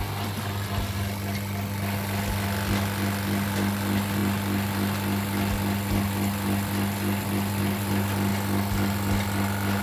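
Value oil-sealed rotary-vane vacuum pump running, a steady electric-motor hum with a low mechanical drone.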